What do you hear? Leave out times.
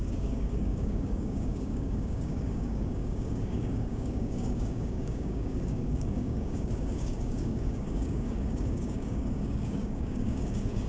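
Scania OmniCity city bus heard from inside the cabin: engine and road rumble with a steady engine tone while the bus drives.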